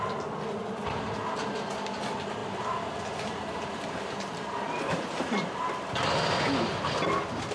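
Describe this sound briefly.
Front-loader garbage truck's engine and hydraulics running steadily as its forks raise a dumpster over the cab.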